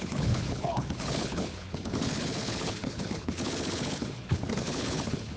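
Rapid automatic gunfire in dense overlapping bursts from a belt-fed machine gun and soldiers' rifles firing together, loudest in several bursts through the middle.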